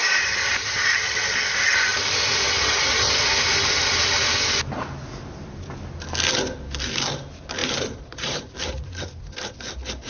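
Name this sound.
sander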